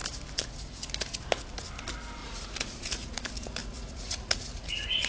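Tarot deck being shuffled by hand: quiet, irregular clicks and slides of cards against each other, with one sharper snap about one and a half seconds in.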